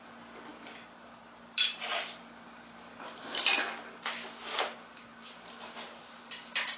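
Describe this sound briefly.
Metal hand tools, wrenches and a socket, clinking and clattering against each other and the concrete floor in a string of sharp, irregular knocks while work goes on at a scooter's rear wheel.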